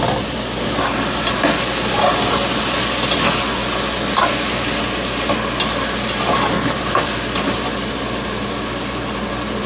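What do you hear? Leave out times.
Cubed squash sautéing in hot oil in a steel pot.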